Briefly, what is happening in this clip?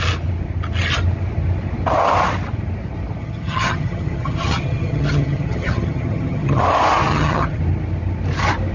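Steel trowel scraping and smearing wet Vetonit cement filler across a concrete wall, in repeated strokes.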